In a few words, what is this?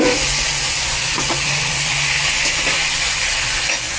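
frying food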